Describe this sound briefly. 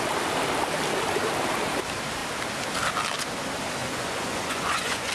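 Small rocky stream running: a steady rushing of water.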